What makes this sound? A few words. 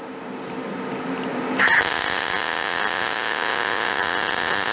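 MIG welder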